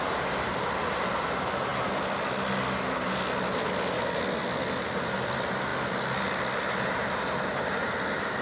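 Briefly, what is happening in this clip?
Airbus twin-jet airliner on final approach and landing: a continuous jet-engine roar that builds to its loudest as the aircraft passes close.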